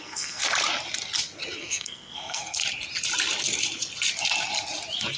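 Footsteps crunching and clicking on a stony, leaf-littered woodland trail: faint, irregular steps.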